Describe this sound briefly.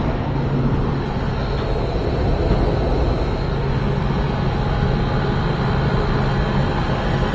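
Vintage Sharp window air conditioner running: a steady low compressor hum under the rush of its fan.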